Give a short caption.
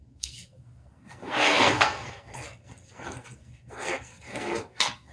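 Handling noises: rustling and light knocks as a backpack is reached into and a notebook is taken out and set on a small table.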